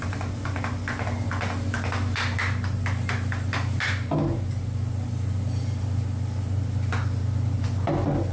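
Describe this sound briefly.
A teppanyaki chef's salt and pepper shakers clacking and tapping in a show routine.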